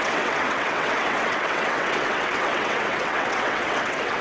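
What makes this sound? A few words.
audience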